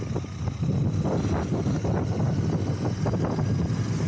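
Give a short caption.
Royal Enfield Continental GT 650's parallel-twin engine running steadily while the motorcycle is ridden, with wind rushing over the microphone.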